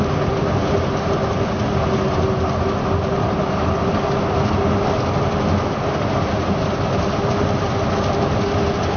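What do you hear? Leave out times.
Claas Jaguar 990 self-propelled forage harvester chopping maize at full work: its engine and chopper run steadily with a constant whine over a dense rumble.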